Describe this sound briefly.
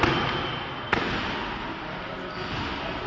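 Punches smacking into padded focus mitts, each a sharp pop that rings on in the echo of a large hall.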